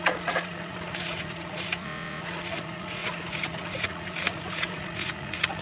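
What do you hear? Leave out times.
Stick welding on galvanized steel pipe.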